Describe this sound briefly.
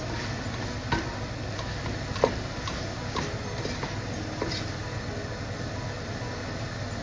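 Wooden spoon stirring and scraping diced beef tripe and offal in a stainless steel pot, with a few sharp knocks of the spoon against the pot, over a steady low rumble.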